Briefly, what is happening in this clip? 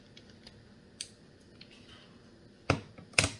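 Phillips screwdriver turning out the small screws of an HP Pavilion Gaming 15 laptop's bottom cover.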